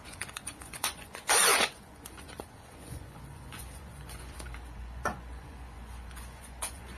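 Handling clicks and rattles as a hex-shank tap drill bit is fitted into a cordless drill and the drill is set against a steel tube, with one brief, louder rustle about one and a half seconds in. The drill is not yet running.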